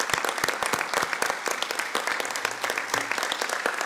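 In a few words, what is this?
applause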